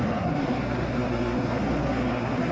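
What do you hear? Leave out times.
Interior of an Ikarus 412.30A low-floor city bus under way.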